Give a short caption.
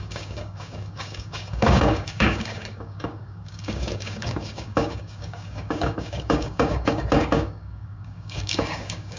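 Large kitchen knife sawing through a freshly baked flaky poppy-seed pastry on a paper-lined baking tray. Irregular spells of crunchy crackling and scraping, with the blade rasping through the crust and against the baking paper, separated by short pauses.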